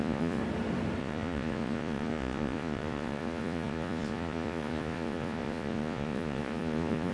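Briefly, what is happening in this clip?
Steady running noise inside a moving NJ Transit passenger coach: wheels rumbling on the rails with a constant hum.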